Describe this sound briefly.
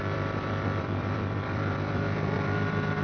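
1957 Corvette's fuel-injected 283 V8 race engine pulling hard under racing acceleration, heard from inside the cockpit.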